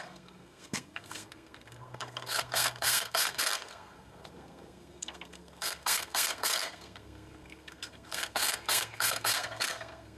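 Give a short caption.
Hand ratchet clicking in short runs as the water pump housing bolts on an outboard lower unit are run down.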